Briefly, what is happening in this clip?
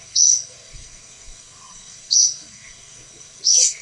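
Small bird chirping.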